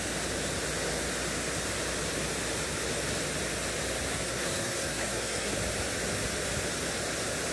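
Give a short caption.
Waterfall pouring steadily into a pool: an even, unbroken rush of falling water.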